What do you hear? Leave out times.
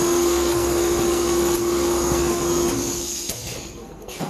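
Multihead computerized leather sewing machine running, stitching quilting into leather upholstery panels: fast, even needle strokes under a steady motor whine.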